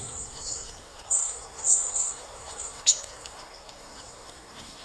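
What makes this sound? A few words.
birds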